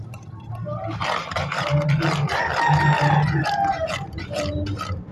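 A rooster crowing once: a long call starting a little over half a second in, lasting about three seconds and falling in pitch toward its end.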